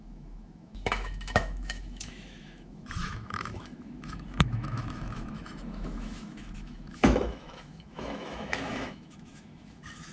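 A stainless steel sprouter bowl being lifted, carried and set down on a plate: scattered metal knocks and clinks, a sharp click about halfway through and one louder knock about seven seconds in.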